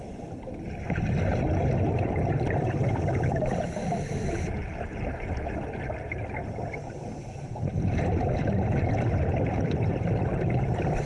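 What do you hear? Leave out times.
Scuba regulator breathing underwater: three long rumbling bursts of exhaled bubbles, with short hisses of inhalation between them.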